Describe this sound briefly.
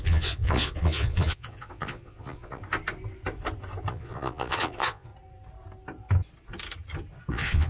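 Hand wrenches working the nuts and bolts of a VW Beetle's pedal cluster, in quick runs of metallic clicks and clinks as the fasteners are loosened.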